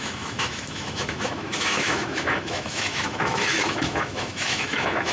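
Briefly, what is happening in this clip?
Pages of a thick paperback comic collection being turned by hand: soft, irregular paper rustling and flicking.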